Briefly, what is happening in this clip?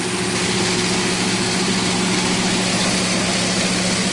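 Sonalika 750 tractor's diesel engine running steadily under load, driving a PTO-powered straw reaper that is cutting and gathering stubble into straw. The machine gives a loud, steady drone with a constant hum.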